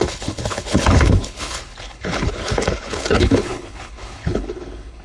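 Plastic bubble wrap crinkling and rustling in irregular bursts as it is pulled off a battery pack by hand, loudest about 1 and 3 seconds in, then dying away.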